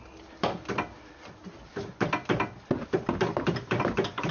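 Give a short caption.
Hand tools working on the metal parts of a car's rear suspension while a trailing arm is taken off.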